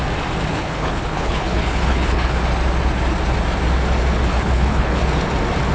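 Steady low diesel rumble of a harbour tug's engine working under load as it pulls a container ship's bow away from the berth on a tow line, getting a little louder about one and a half seconds in.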